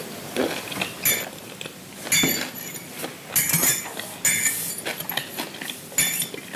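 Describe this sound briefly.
Close-miked eating sounds: irregular crisp crunches and chewing.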